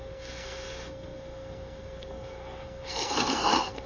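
A person slurping instant noodles from a Cup Noodle cup: a short soft hiss about half a second in, then one loud, noisy slurp lasting about a second from about three seconds in. A faint steady hum runs underneath.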